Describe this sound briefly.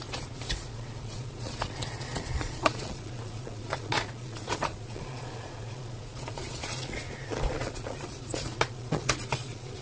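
Sheet of paper being folded and creased by hand into a paper airplane: scattered soft crinkles and crisp creasing snaps, over a faint steady low hum.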